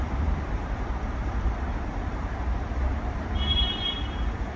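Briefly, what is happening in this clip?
Steady low rumble and hiss of distant road traffic.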